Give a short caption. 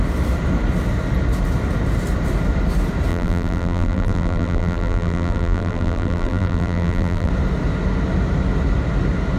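A JR Hokkaido 721 series electric train running, heard from on board: a steady low rumble of wheels on track.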